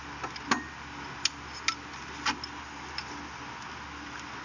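A handful of sharp, irregular metal clicks and taps as the wiring harness is fitted and fastened by hand at the back of an alternator, over a steady low hum.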